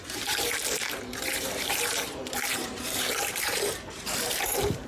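Milk squirting from a cow's teats into a steel pail during hand milking: a quick hissing squirt about twice a second as the teats are pulled in turn, with one louder squirt near the end.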